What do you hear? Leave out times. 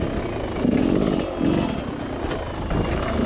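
Dirt bike engine revving up and down over and over.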